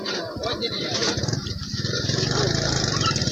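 Indistinct voices of people talking, with a low steady rumble that grows louder in the second half.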